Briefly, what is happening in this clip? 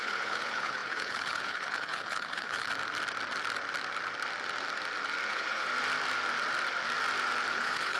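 Winged 360 sprint car's V8 engine running hard at racing speed, heard from an in-car camera.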